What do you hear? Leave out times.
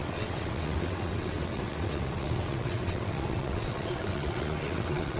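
Steady low rumble of background vehicle traffic.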